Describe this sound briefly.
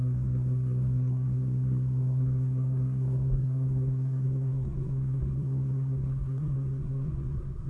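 1970 Alfa Romeo Giulia 1300 TI's 1.3-litre twin-cam four-cylinder engine running while parked.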